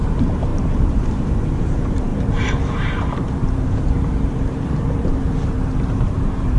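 Steady rumble of wind on the camera microphone and water chop around a kayak, with a faint steady low hum throughout and a brief splashy flurry about a third of the way in.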